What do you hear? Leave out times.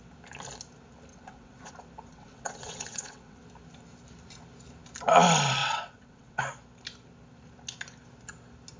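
A man coughing and clearing his throat after a drink went down the wrong way.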